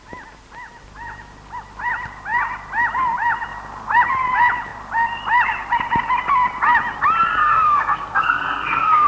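A flock of seabirds calling over one another, many short arching calls repeated quickly. The calls fade in and grow louder and denser over the first four seconds.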